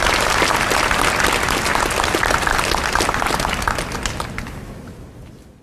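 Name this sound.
applause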